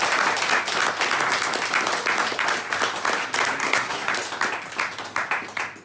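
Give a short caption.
A small group applauding.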